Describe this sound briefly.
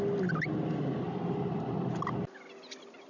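A small Chihuahua whining and giving a few short high squeaks over the low rumble of a car cabin.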